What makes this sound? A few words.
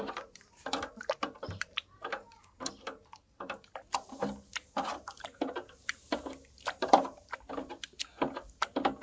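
kitchen utensils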